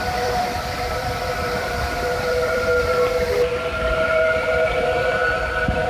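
A steady chord of held, siren-like tones that stays on one pitch without rising or falling, over a faint low rumble.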